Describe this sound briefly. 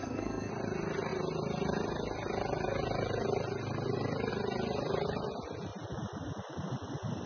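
A rigid inflatable boat's outboard engine runs at sea amid wind noise and indistinct voices.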